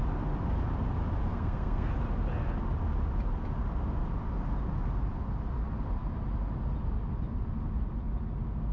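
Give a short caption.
Carbureted 1965 Ford Mustang Fastback's engine and exhaust heard from inside the cabin while driving, a steady low drone.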